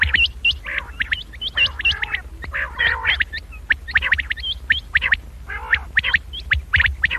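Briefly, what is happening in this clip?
Recorded common quail calls played as a lure.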